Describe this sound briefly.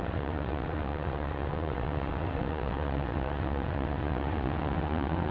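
Marine diesel engine of the tugboat running steadily.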